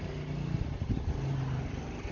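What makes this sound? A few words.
vehicle engine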